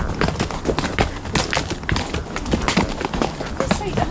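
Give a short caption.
Hooves of ridden horses striking a hard, stony dirt track: an irregular run of sharp clops from more than one horse.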